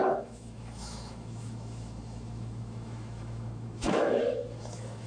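A single sharp crack about four seconds in as a chiropractor thrusts down with both hands on the lower back of a patient lying face down: a lumbar spinal adjustment.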